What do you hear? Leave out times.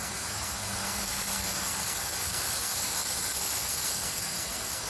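Steady background noise, a low hum under a hiss.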